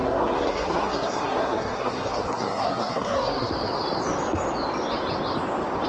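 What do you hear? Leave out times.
Small birds chirping in several short, rapid series over a steady outdoor hiss.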